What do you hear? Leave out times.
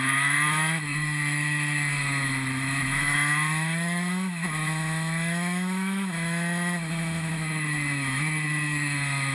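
KTM SX 144's single-cylinder two-stroke engine heard from onboard, its revs rising and falling over and over as the bike is ridden hard around a track, with a few abrupt steps in pitch.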